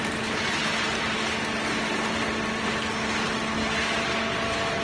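Automatic horizontal baler's hydraulic power unit running with a steady machine hum, a low tone in it dropping away near the end.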